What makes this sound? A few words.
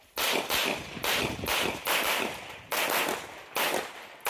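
handgun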